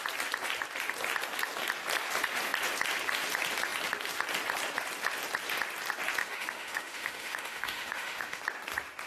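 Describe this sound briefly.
Audience applauding.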